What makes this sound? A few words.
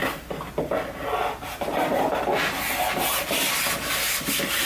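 vinyl wrap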